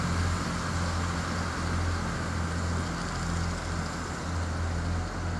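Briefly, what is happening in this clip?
Irish Rail 29000 class diesel multiple unit departing.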